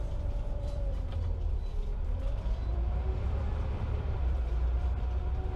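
Scania OmniCity double-decker bus heard from inside the upper deck: a low engine rumble with a drivetrain whine. The whine drops about one and a half seconds in, then climbs steadily from about two and a half seconds in as the bus gathers speed.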